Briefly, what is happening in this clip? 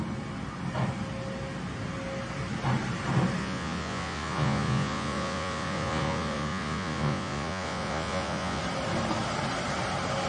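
Kobelco hydraulic excavator's diesel engine running steadily as it digs, with a few short knocks along the way.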